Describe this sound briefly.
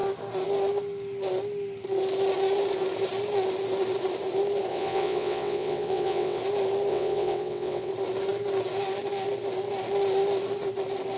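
Battery-powered string trimmer running at a steady high whine, cutting grass along a fence line.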